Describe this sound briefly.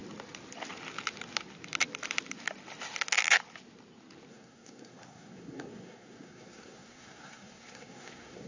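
Hands handling a cardboard model airplane and tucking wiring into its fuselage.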